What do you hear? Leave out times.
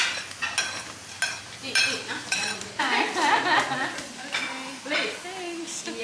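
Cooking sounds: a utensil repeatedly scraping and knocking against a cooking vessel, over food sizzling in hot oil.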